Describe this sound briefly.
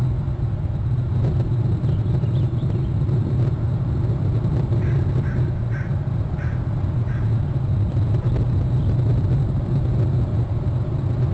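A loud, steady low rumble.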